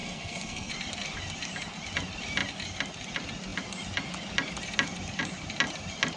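Fishing reel being cranked on a retrieve, giving a sharp tick about two to three times a second. The ticking starts about one and a half seconds in and grows louder.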